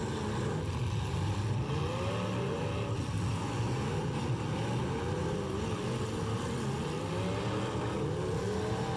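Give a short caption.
Several demolition derby hobby stock cars' engines revving hard at once, many overlapping engines rising and falling in pitch as the cars push and ram each other.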